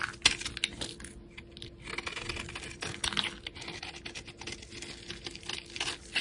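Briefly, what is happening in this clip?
Straight blade scraping across a bar of soap, shaving off flakes and powder.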